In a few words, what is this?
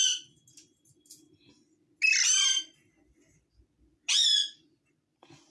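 parakeet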